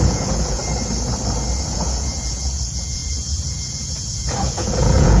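Steady high-pitched drone of forest insects, with a faint low rumble underneath from a vehicle driving away.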